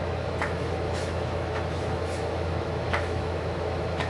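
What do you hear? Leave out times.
Scattered light taps and knocks of a marker and small objects on a wooden tabletop during drawing, over a steady low hum.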